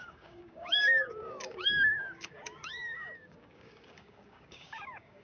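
Young kittens mewing: a string of high-pitched mews, each rising and falling in pitch, with two calling at once in places.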